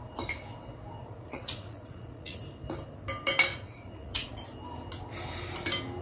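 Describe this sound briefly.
Metal spoon and fork clinking and scraping against a glass bowl of noodles while eating, with many sharp, irregular clinks.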